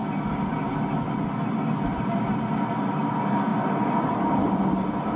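Classic car engine running steadily at low revs, a continuous low rumble with no breaks.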